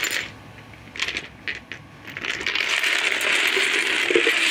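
Small plastic gems clattering as they are poured out of a small pail onto wood. A rattling pour stops about half a second in, a few single clicks follow, and a longer pour starts about two seconds in.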